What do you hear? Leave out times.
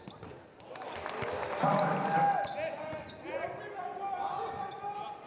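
Live basketball game sound: a basketball bouncing on a hardwood court amid scattered impacts, with indistinct shouting voices of players and spectators.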